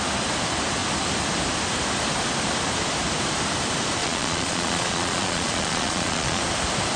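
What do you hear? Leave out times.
Himalayan mountain stream rushing steadily, a dense hiss of fast-flowing water.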